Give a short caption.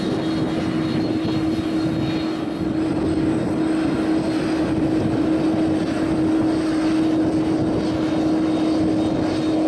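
Jet airliner engines running loudly, a steady unbroken noise with a constant droning tone underneath.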